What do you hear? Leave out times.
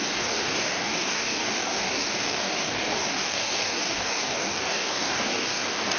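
Shallow stream water pouring over a log laid across the stream, a steady rushing flow, with a few faint brief clicks.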